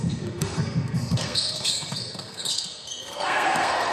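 Basketball bouncing on a gym floor amid voices in the hall, with short high squeaks in the middle and the noise growing busier near the end.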